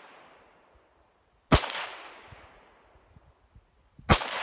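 Two shots from a Calico M100 .22 LR pistol, about two and a half seconds apart, each followed by an echo that fades away over a second or two.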